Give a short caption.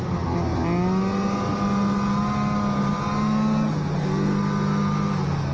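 Arctic Cat snowmobile engine running hard through deep powder, its pitch rising and falling repeatedly as the throttle is worked.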